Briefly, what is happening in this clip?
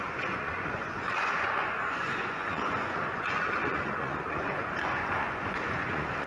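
Ice hockey skates scraping and carving on rink ice.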